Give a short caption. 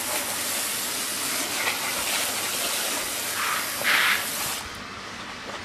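Garden hose spray nozzle hissing as its jet of water rinses a car wheel, swelling louder a few times as the spray moves over the rim.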